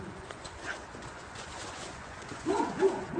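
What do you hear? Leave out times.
Bedlington terrier puppy giving short whining yips in three quick runs of three to five, each call dropping slightly in pitch.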